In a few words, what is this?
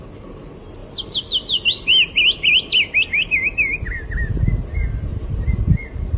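warbler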